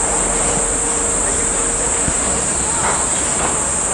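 Insects trilling steadily in one high, even band, with a couple of faint brief calls about three seconds in.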